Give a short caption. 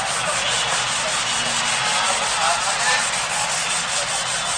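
Sandpaper rubbed back and forth by hand over a wet plastic headlight lens: steady wet-sanding of the foggy lens surface.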